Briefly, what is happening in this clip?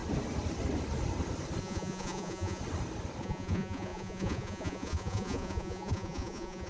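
Railway passenger coach rolling slowly along the track, wheels rumbling on the rails with a few sharp clicks over rail joints.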